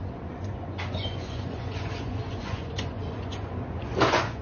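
Close-miked eating sounds: fingers squishing and mixing rice with egg and poppy-seed paste on a plate, with small clicks and chewing, over a steady low hum. A louder noisy burst comes shortly before the end.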